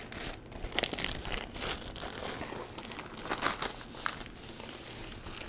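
Clear plastic wrapping crinkling and rustling in irregular bursts as it is pulled off a rolled diamond painting canvas.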